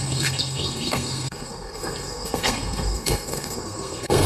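Four sharp chopping knocks, irregularly spaced, over a steady high insect trill.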